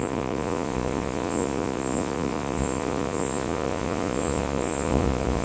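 Steady machine noise: an even whirring hiss with a low hum under it, unchanging in level.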